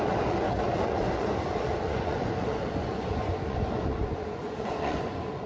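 Keihan electric commuter train running out along an underground platform: steady wheel-and-rail running noise with a faint steady whine, slowly fading as the last cars pass. The sound cuts off abruptly near the end.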